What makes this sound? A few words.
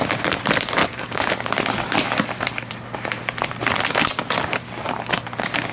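plastic bag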